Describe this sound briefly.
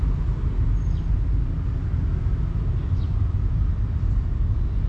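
Steady low background rumble, with a few faint short clicks now and then.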